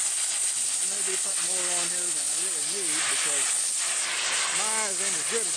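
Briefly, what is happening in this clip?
Gas torch flame hissing steadily as it heats the joint between a copper rigid coaxial transmission line and its flange for silver soldering.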